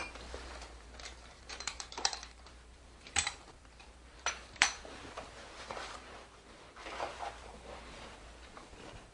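Scattered metal clicks and clinks of hand tools and door-lever hardware being handled, some in quick runs and a few louder. A faint low hum underneath stops about eight and a half seconds in.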